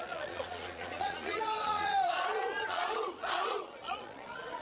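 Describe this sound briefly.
A crowd of people shouting and talking over one another, several voices at once with a few long held shouts.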